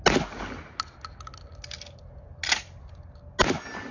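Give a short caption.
Benelli M4 semi-automatic 12-gauge shotgun being fired one round at a time, with the metallic clack of shells being loaded and the action closing between shots.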